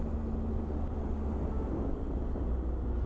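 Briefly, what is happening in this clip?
Triumph Tiger motorcycle engine running steadily at cruising speed, with wind rushing over a helmet-mounted microphone.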